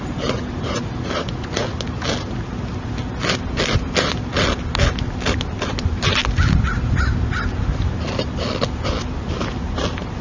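A beaver gnawing into a tree trunk, its incisors scraping and chipping the wood in quick, irregular strokes, several a second. The strokes come thickest about three to six seconds in.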